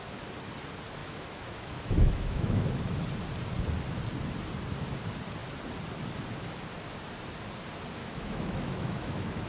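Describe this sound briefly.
Steady rain in a thunderstorm.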